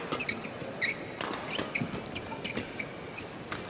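Badminton rally: three sharp racket hits on the shuttlecock, about a second and a half to two seconds apart. Short high squeaks of players' shoes on the court come between the hits.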